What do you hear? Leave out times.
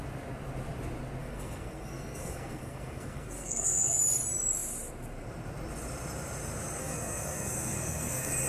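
Volksbus 18.280 OT city bus heard from inside the passenger cabin: its rear-mounted diesel engine running steadily as the bus drives along, with a few short clicks and rattles from the cabin.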